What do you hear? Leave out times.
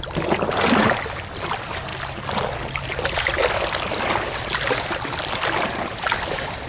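Running water flowing and splashing, with irregular gurgles and small splashes throughout.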